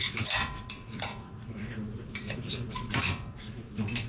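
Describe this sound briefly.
Old front brake pads being pried out of a Ford Bronco's caliper bracket with a screwdriver: faint scattered scrapes and clicks of steel on steel.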